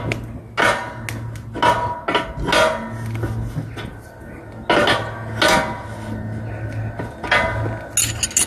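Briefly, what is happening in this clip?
A steel spanner clinking against a nut and the steel frame as the nut is turned: about ten sharp metallic clinks, each with a brief ring, at uneven intervals.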